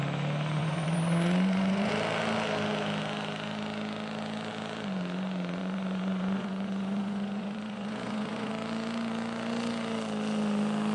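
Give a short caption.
An International Harvester farm tractor's engine runs hard and steady under load while dragging a pulling sled.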